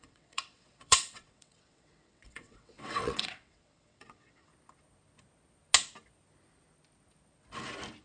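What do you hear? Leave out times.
Hands handling the metal case of an ATX power supply and small hardware: scattered sharp clicks and knocks, about six of them, with bursts of rubbing and scraping in between.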